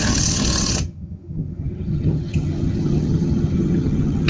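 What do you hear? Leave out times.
Impact gun hammering on the forcing bolt of a bearing press, pushing the old front wheel bearing out of the steering knuckle.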